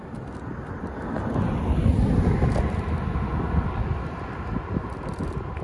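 A car overtaking a bicycle: engine and tyre noise swells to a peak about two seconds in, then eases as the car pulls ahead. Wind buffets the microphone throughout.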